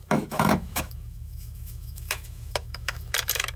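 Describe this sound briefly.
Sharp little clicks and light rattling of small hard parts being handled and fitted at a Canon camera's lens mount while a programmable dandelion focus-confirm chip is swapped in.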